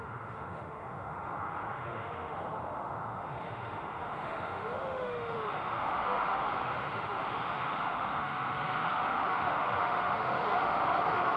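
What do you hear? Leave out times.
Boeing 737-8 jet engines (CFM LEAP-1B turbofans) running as the airliner rolls past on the runway.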